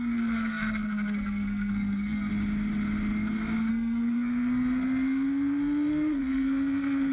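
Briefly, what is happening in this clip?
Sportbike engine at race pace, heard onboard.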